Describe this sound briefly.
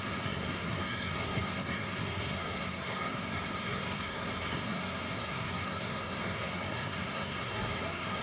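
Compressed-air paint spraying.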